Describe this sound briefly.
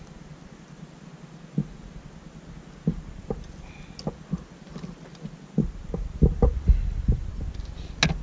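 Scattered clicks and knocks of fishing tackle being handled aboard an inflatable kayak as the line is cut and retied.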